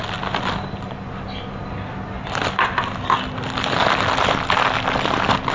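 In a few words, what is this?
plastic bag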